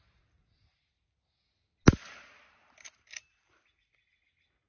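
A Henry Golden Boy .22 LR lever-action rifle fires one shot about two seconds in, a sharp crack with a short trailing echo. About a second later come two quick metallic clicks as the lever is worked to chamber the next round.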